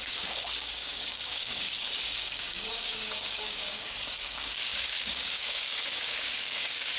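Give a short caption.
Food sizzling and frying in metal pans, with a metal spatula stirring a thick coconut-milk stew in a wok.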